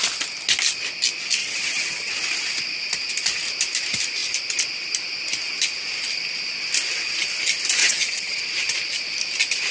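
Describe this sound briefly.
A steady, high-pitched insect chorus, with many scattered sharp clicks over it.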